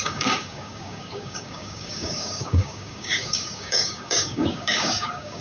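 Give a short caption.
Scattered sharp clicks of chopsticks and a fork against a plate and a bowl, about four sharp ones in all, with soft eating and breathing noises between them.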